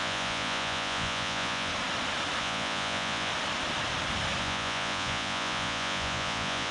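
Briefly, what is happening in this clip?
Waterfall: water cascading over rock ledges into a pool, a steady rushing noise that stays even throughout.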